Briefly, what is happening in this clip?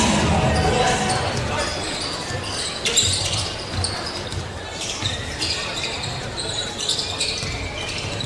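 A basketball being dribbled on a hardwood court in a large, echoing arena, with a few sharp knocks.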